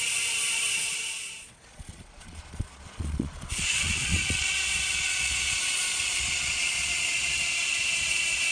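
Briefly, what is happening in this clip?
Strummer 350 mountain bike freehub ratcheting as the rear wheel coasts: a loud, high, wasp-like buzz whose pitch slowly falls as the wheel slows.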